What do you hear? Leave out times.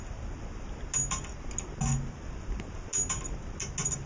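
Homemade Hipps-toggle electric pendulum clock running.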